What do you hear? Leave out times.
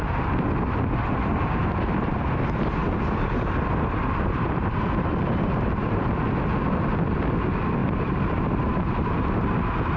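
Steady rush of wind and road noise from riding a Nanrobot D6+ electric scooter at speed, heavy on the low end, with a faint steady whine underneath and a few brief hissy flurries.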